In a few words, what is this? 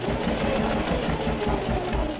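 sewing machine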